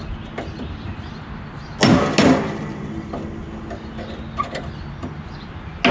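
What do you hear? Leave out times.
Hammer blows on metal in quick bursts of several strikes each, with pauses between, each with a short ring. The blows are working at the stuck bolts of a lawn tractor's footwell panel.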